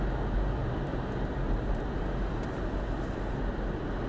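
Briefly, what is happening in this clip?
Steady rushing noise of blizzard wind mixed with the deep rumble of vehicle traffic in a whiteout.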